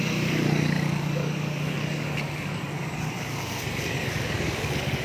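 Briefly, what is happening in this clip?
Road traffic passing close by.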